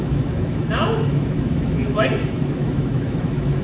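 Akita mix dog whining: two short, high cries that fall in pitch, about a second in and again just after two seconds, over a steady low room hum.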